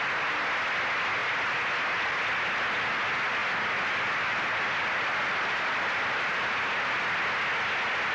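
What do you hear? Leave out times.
Audience applauding: a steady, dense sound of many hands clapping, with no single claps standing out.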